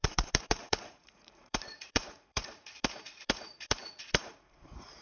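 Pistol shots from a CZ 75 Tactical Sport Orange: a fast string of about five shots in the first second, then about seven more spaced roughly half a second apart.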